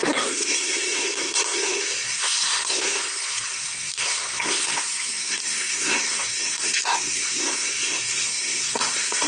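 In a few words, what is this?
pouring water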